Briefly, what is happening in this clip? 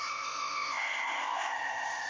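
Fire apparatus mechanical sirens.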